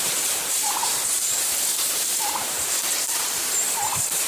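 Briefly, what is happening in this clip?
Gould's wild turkey gobbling.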